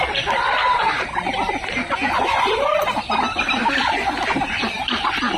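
A flock of chickens clucking and calling as they peck at scattered feed, with brief calls and a short rising call about three seconds in.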